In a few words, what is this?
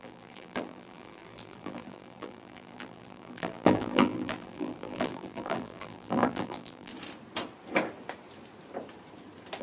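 hand tools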